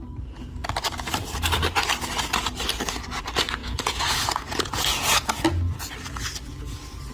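Paperboard trading-card deck box handled and opened, with rustling, scraping and sharp clicks as a stack of cards is slid out of it. Starts about a second in and settles after about six seconds.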